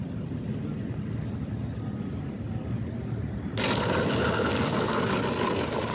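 30cc gasoline model airplane (Ultra Stick) running at low throttle on its landing approach. About three and a half seconds in, a louder rough rushing sound starts as it rolls across the dirt strip close by.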